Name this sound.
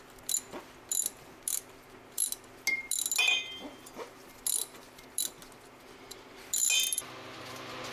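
ratchet wrench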